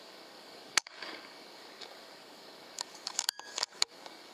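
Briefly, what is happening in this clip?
Air rifle shots.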